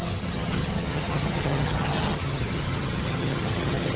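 Steady low rumble of street traffic and outdoor urban background noise, its tone shifting slightly a little past halfway.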